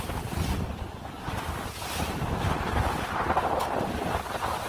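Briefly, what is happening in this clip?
Heavy wind buffeting the microphone and choppy water splashing against the hull of a 15-foot Gregor aluminium boat running through whitecaps, the noise swelling and easing with the waves.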